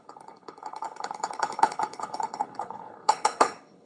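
A metal spoon stirring a latte in a glass mug: rapid light clicks of the spoon against the glass with a faint ringing from the mug, then a quick run of about four sharper clinks a little past three seconds in.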